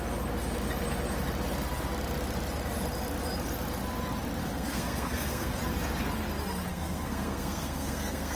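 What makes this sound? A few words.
construction machinery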